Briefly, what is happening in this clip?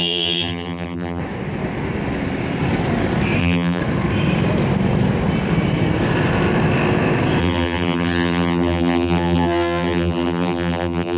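Busy street traffic: engines of passing cars, trucks and motorbikes, with short horn toots sounding again and again throughout.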